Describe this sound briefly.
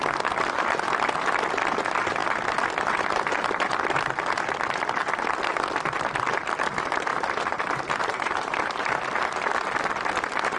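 Audience applauding.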